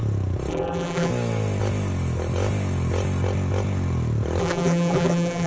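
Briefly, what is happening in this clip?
Yamaha YBR 125G's single-cylinder four-stroke engine running and being revved up and down repeatedly through its silencer, which has just been cleaned of carbon with caustic soda.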